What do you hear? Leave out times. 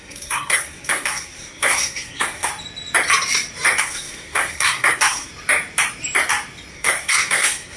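Table tennis rally.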